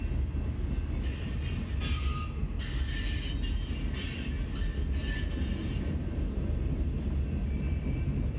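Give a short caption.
Freight train cars rolling past at a grade crossing.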